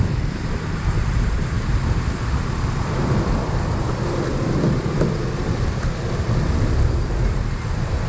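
Steady low rumble of wind buffeting the microphone over the noise of a moving vehicle.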